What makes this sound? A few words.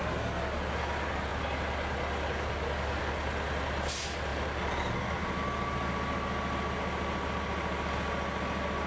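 truck horn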